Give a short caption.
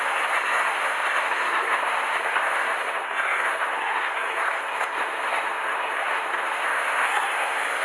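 Sea waves washing and splashing over shoreline rocks, a steady hiss of surf.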